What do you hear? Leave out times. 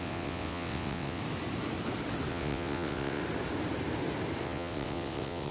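River water pouring over granite boulders in a small waterfall and rapids: a steady rush of white water.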